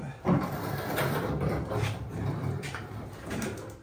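Old electric water heater tank knocking and scraping against the wall and fittings as it is worked off its hooks and lowered by hand. There is a sharp knock about half a second in, then irregular rubbing and scraping.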